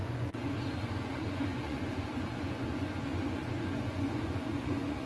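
Steady low hum of a running machine with a faint hiss above it.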